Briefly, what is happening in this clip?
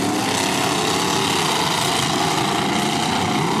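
Several car engines revving at once, their pitch rising and falling in overlapping sweeps without a break.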